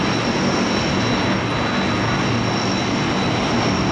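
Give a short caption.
Aircraft engine running at a steady pitch and level: a high whine over a low rumble.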